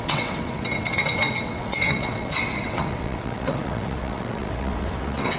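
Metal clinks and clanks from a breaker bar and socket on the brake wheel's lock nut as it is forced with a foot, the nut being set with Loctite 680. Sharp clinks with a slight ring come in a string through the first half, then a quick rattle of clinks starts near the end.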